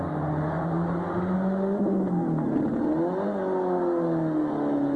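Several demolition derby cars' engines running and revving at once, their pitch rising and falling, with a rise and fall about three seconds in, over a steady din.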